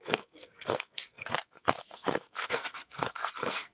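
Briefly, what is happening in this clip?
Close-miked crunching and chewing of a mouthful of shaved ice with passion fruit pulp: many rapid, irregular crunches.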